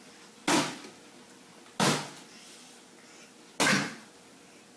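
Three whacks of a bat striking a hanging piñata, spaced about a second or two apart, each a sharp hit that dies away quickly.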